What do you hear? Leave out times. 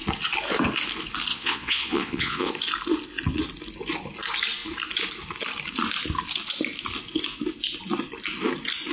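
Several people chewing honey-glazed fried chicken close to the microphone: a dense, unbroken run of crunches and mouth clicks.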